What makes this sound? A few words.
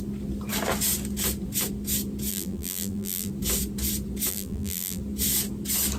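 paintbrush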